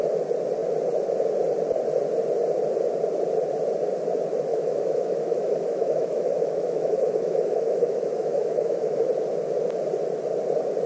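Steady, muffled rush of flowing stream water heard underwater through a camera's waterproof housing.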